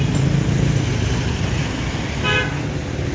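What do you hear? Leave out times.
Cleaver chopping crispy roast pork on a thick wooden chopping block.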